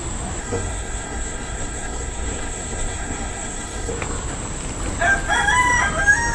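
A rooster crows once, a single call of about two seconds starting about five seconds in, over a steady low background hiss.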